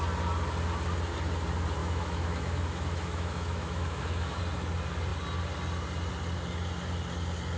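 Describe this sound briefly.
Syan combine harvester's diesel engine running steadily under load as it cuts wheat: a deep, constant drone with a faint pulse, over a wash of threshing noise.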